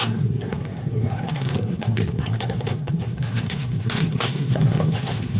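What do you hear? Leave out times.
Plastic shrink-wrap being cut, crinkled and torn off a cardboard box of trading cards, with scattered sharp crackles and a few taps as the cardboard box is handled and its flap opened.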